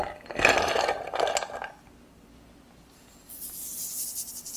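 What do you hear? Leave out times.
Glass mixing bowls clinking as a bowl of heavy cream is set down onto a bowl of ice water.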